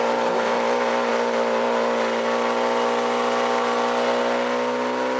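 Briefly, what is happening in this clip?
Portable fire pump engine running flat out with a steady drone as it drives water through the hoses to the jets.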